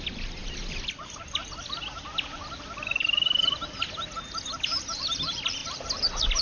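A natural chorus of small animal calls: a steady run of short chirps about five a second, scattered higher chirps, and a brief rapid trill about two and a half seconds in that is the loudest sound.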